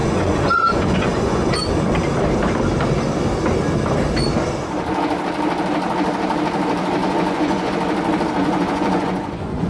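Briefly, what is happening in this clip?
Narrow-gauge train running on the rails, wheels clicking over the joints.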